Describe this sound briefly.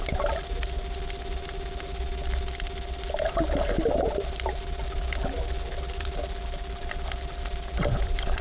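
Underwater sound picked up by a camera under water: a constant low rumble of moving water with scattered sharp clicks and a faint steady hum.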